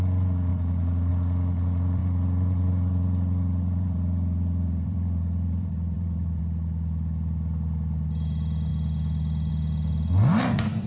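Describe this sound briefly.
C8 Corvette V8 running at fast idle after a cold start through a FabSpeed X-pipe exhaust, the idle note easing down a little in steps as it settles.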